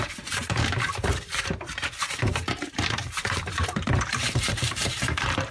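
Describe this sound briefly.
Hand scrubbing and scraping on the plastic cyclone parts of a Dyson DC41 vacuum being cleaned: an irregular run of scratches, rubs and small clicks.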